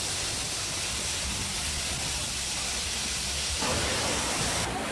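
Jet engines of an American Airlines twin-engine jetliner making a loud, steady rushing hiss of jet blast. About four seconds in the sound changes abruptly.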